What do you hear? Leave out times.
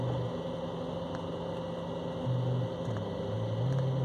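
Passenger train in motion, with a steady running noise heard from on board and a low hum that steps back and forth between two pitches, with a few scattered knocks.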